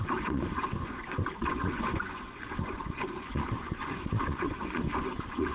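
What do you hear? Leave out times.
Water rushing and splashing along the hull of a racing canoe being paddled at speed.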